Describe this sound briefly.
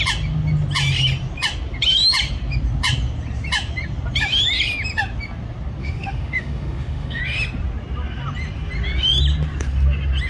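Coots fighting on the water.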